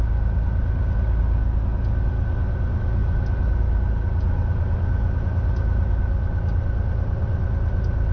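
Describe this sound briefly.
Semi-truck's diesel engine and drivetrain running steadily: a heavy low rumble with a steady hum above it, unchanging throughout.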